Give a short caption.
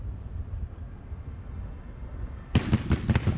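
Aerial fireworks going off.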